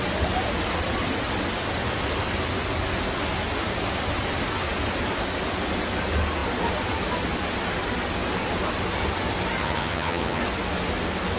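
Fast-flowing floodwater rushing down a street, a steady, loud rush of turbulent water around parked cars.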